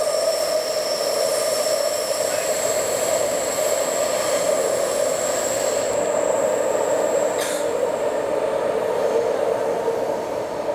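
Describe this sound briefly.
Taipei Metro C381 train running through a tunnel, heard from inside the carriage.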